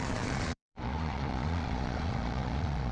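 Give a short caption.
Combine harvester running while harvesting corn: a continuous loud machine hum with a steady low tone.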